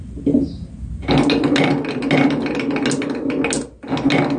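Glass marbles rolling down a wavy grooved wooden slope, clicking against each other and the wood. The rolling rattle starts about a second in and runs steadily, with a short break near the end.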